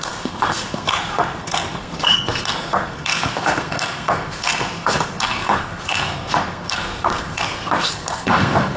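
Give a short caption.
A long, fast table tennis rally.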